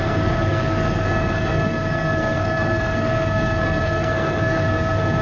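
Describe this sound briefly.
Helicopter in flight: a steady engine and rotor drone with a high whine held at one pitch throughout.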